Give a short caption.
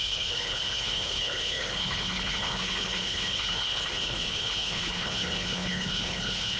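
MJ-series 2.5-channel infrared toy RC helicopter running, its small electric motor and rotors giving a steady high-pitched whine.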